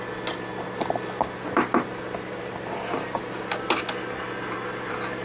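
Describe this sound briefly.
Scattered light clicks and taps of small tools handled during circuit-board repair work.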